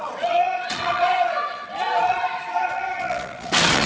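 Spectators shouting and yelling, with a loud slam about three and a half seconds in as a wrestler's body hits the ring mat.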